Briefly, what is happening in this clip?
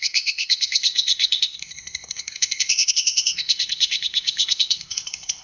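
Fischer's lovebird giving its long, fast chattering trill (ngekek), a rapid run of high notes.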